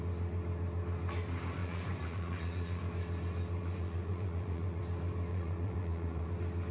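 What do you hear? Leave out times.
Wood chipper's engine running steadily at a constant speed, with a strong even hum.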